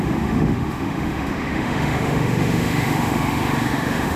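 Wind buffeting the microphone of a moving bicycle, a steady low rumble.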